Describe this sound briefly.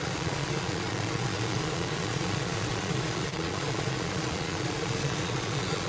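Steady machine hum with an even fan-like rush inside a mobile grooming van.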